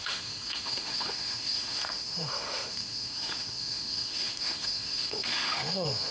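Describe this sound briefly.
A steady, high-pitched chorus of crickets trilling in the dark.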